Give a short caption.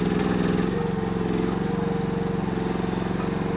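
Gasoline engine of a KYMRON YH14 mini excavator running steadily while the machine digs with its boom and bucket.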